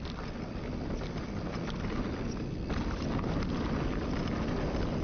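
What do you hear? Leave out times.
Mountain bike riding fast down a dirt trail, heard from a chest-mounted camera: a steady rush of wind on the microphone and tyres rolling over dirt, with scattered knocks and rattles from bumps.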